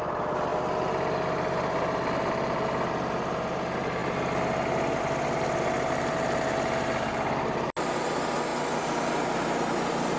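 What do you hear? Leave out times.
Wood-Mizer portable band sawmill running steadily and sawing through a black walnut log, its engine humming under a high, even whine.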